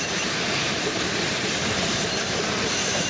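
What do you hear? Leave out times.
Freight train's tank cars and boxcars rolling past close by: a steady rumble and clatter of steel wheels on the rails, with brief high wheel squeals in the later part.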